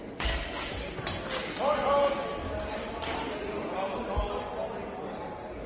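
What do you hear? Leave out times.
Steel training longswords clashing in a sparring exchange.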